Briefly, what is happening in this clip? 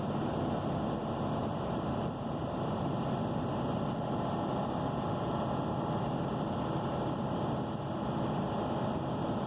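Steady road and engine noise heard from inside a vehicle cruising at highway speed.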